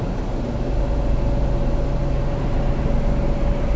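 Truck's diesel engine idling, a steady low rumble with a thin steady hum over it.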